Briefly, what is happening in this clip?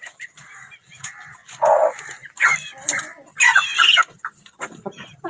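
Aseel chickens clucking and calling in short, scattered bursts.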